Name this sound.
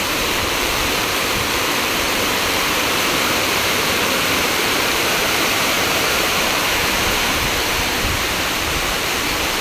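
steady noise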